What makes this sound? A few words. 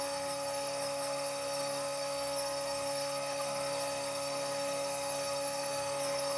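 milling machine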